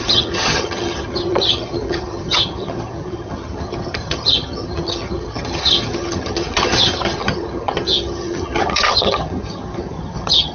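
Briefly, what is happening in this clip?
Metallic clicks and knocks as a bar and chain are fitted onto a Husqvarna chainsaw by hand.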